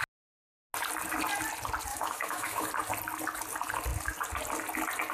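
Fish curry simmering in a metal kadai: a faint, busy crackle of small bubbles popping in the gravy. The sound drops out for a moment near the start.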